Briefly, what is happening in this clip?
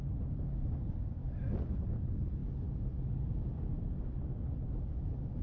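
Velomobile riding along a road: a steady low rumble of tyre and road noise, with wind on the microphone.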